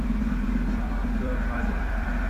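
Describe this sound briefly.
A steady low hum under faint, indistinct background sound.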